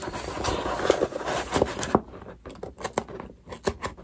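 Knife blade cutting the stitching out of a coated-canvas handbag seam: the canvas rustles as it is handled, and the threads snap as sharp, irregular clicks, which come as separate clicks in the second half.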